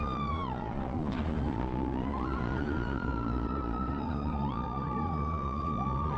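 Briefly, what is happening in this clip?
Bolliger & Mabillard dive coaster train running at speed, with a steady low rumble of wind and wheels. Riders scream over it in long cries that rise and fall, again and again.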